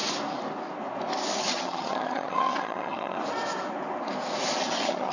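Hands mixing flour, olive oil and water into a still-crumbly dough in a plastic bowl, with rubbing, squishing and scraping sounds in repeated bursts about every one to two seconds.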